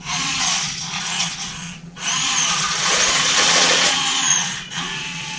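Firgelli (Actuonix) linear servos on an RC excavator whirring in two stretches as the bucket tips open, with wood chips pouring from the bucket into a toy dump truck's plastic bed. The whirring starts about half a second in and stops near the end.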